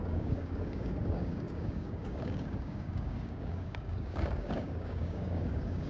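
Wind buffeting the microphone of a camera riding along on a bicycle, a steady low rumble of wind and tyres on the footpath. A few brief knocks and rattles break through, the sharpest near the end.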